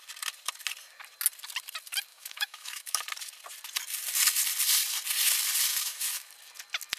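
Cardboard shipping box being opened and its crumpled brown kraft packing paper pulled out: a run of crackles and crinkles that thickens into a steady loud rustle about four seconds in, then thins out again to scattered crackles near the end.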